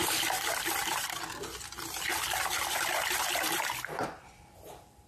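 Wire whisk stirring a thin milk and grated-apple mixture in a stainless steel saucepan: liquid sloshing, with quick ticks of the wires against the pan. It stops with a click about four seconds in.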